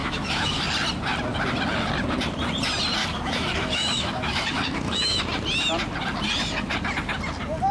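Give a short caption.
A flock of black-headed gulls calling, many short high cries overlapping one another without pause.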